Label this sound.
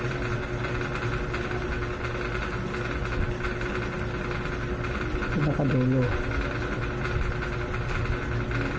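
room tone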